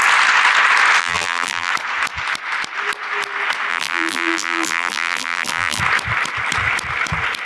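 Audience applause that cuts off abruptly about one and a half seconds in. After it, one person's hand claps, loud and close to the microphone, at about four a second.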